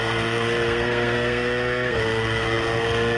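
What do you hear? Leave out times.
Stock 2018 Yamaha R6's 600 cc inline-four engine at race pace, heard from the bike.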